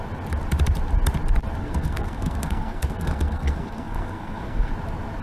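Typing on a computer keyboard: quick, irregular key clicks over a low rumble.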